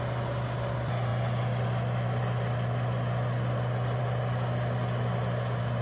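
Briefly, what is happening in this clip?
Tractor engine running steadily under load, driving a PTO-powered peanut thresher as peanut plants are fed in; a constant low engine drone under the thresher's continuous rushing noise.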